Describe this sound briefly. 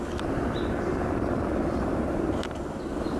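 Helicopter flying overhead, its rotor and engine a steady drone, with a few sharp clicks over it.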